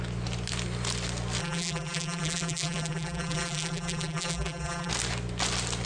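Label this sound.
plastic bag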